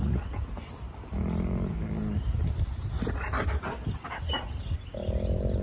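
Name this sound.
wolf dog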